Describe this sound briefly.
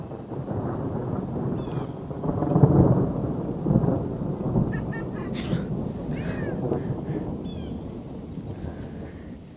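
Outdoor ambience.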